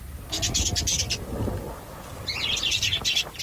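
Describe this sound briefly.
Budgerigars chirping in quick, high bursts, three bouts of rapid chirps.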